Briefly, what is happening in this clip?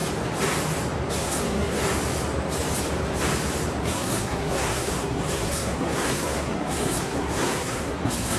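Automated packing line with a multihead weigher and bagging machine running: a steady mechanical hum under a fast, even train of short hissing clicks as the machine cycles.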